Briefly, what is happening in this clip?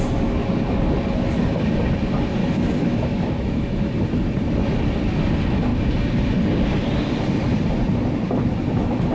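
Passenger train coach running at speed, heard from beside an open window: a steady rumble of wheels on the rails with a faint hum and a few brief clicks.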